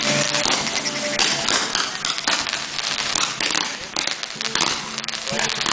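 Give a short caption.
Ground fireworks crackling and popping: a dense, uneven run of sharp cracks and pops that never lets up.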